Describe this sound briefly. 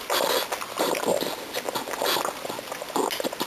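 A pug chewing gum.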